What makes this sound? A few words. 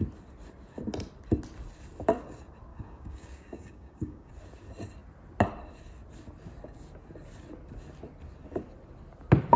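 rolling pin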